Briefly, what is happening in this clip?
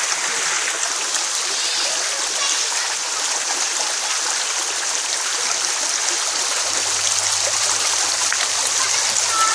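Shallow jungle stream running over stones: a steady rushing hiss of water. A few short high calls sound over it.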